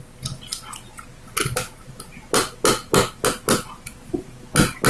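Fingers tapping on the mesh grille of a Q7 karaoke microphone: a string of light, sharp taps starting about one and a half seconds in, about three a second in the middle.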